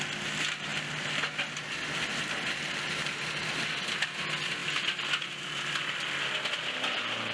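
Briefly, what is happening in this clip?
Kraffter forestry mulcher on a tractor, running with its rotor shredding brambles and brushwood over the steady hum of the tractor engine.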